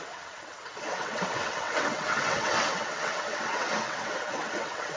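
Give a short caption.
Fast-flowing muddy stream rushing.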